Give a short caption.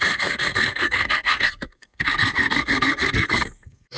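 A hand file rasping along the steel edge of a machete as it is sharpened.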